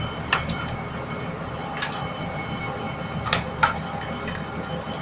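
Old tandem road roller's engine running steadily under load as the machine climbs steel loading ramps, with a handful of sharp metallic clicks and clanks from the ramps under the steel drums, the loudest right at the start.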